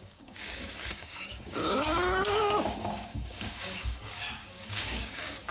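A macaw gives one drawn-out call about two seconds in, rising and then holding its pitch for about a second. Faint knocks and rumble from the nest box being handled run around it.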